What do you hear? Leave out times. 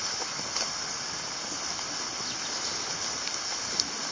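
Steady rain falling on foliage, an even hiss.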